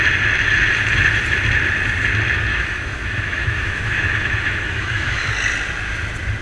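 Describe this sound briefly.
Wind buffeting the camera microphone on a moving motorcycle, over the steady running of a Honda CBR125's small single-cylinder engine, rising and easing slowly with speed.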